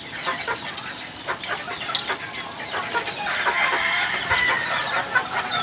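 Pigeons pecking grain from wooden feed troughs: a scattered patter of light clicks. A bird calls in the background with long drawn-out notes from about three and a half seconds in.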